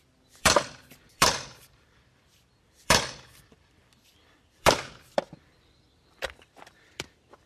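A steel splitting wedge struck four times with a long-handled hammer, driving it into a firewood log; the blows come unevenly spaced, each a sharp crack with a brief tail. A few lighter knocks follow near the end.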